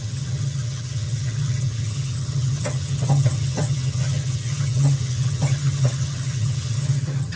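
Tap water running onto raw chicken wings in a stainless-steel colander in a metal sink, a steady rush with a steady low hum under it. Light knocks come in the middle as gloved hands turn the wings, and the sound fades out near the end.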